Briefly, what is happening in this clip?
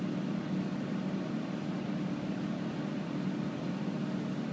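Heavy hi-rail work vehicle's engine running at a steady speed, a constant low drone that does not change, while the rotary dump body is turned to the side to unload.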